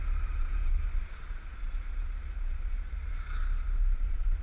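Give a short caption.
Motorcycle on the move: steady low wind rumble on the microphone over the engine and road noise.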